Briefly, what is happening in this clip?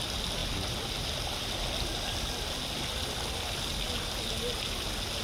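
Steady rushing of running water, an even hiss with no beat or tune, under faint voices of people talking.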